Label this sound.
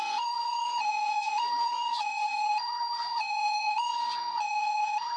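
siren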